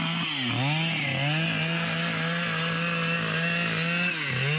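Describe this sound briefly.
Stihl MS 881 two-stroke chainsaw running.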